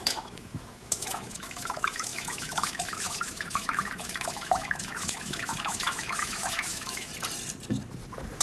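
Wire whisk beating liquid ingredients in a stainless steel bowl: quick, irregular sloshing with the wires scraping and clicking against the metal. It thins out about eight seconds in, and there is a louder clank near the end.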